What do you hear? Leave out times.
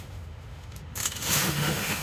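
Ice clattering in a run of short, irregular, crunchy bursts as it is scooped and tipped into drink cups, over a steady low hum.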